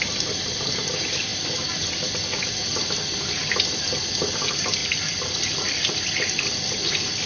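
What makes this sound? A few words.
running water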